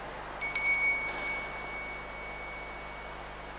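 An altar bell is shaken briefly about half a second in, a few quick strikes, and then one clear tone rings on and fades away over about three seconds.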